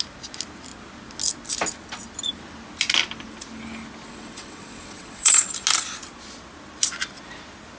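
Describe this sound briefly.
Small metal parts of a disassembled Abu Garcia Ambassadeur 5500C baitcasting reel clinking against a glass jar of cleaning liquid, its stainless mesh strainer basket and metal parts cups. Scattered sharp clicks.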